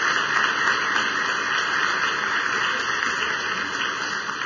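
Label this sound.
applause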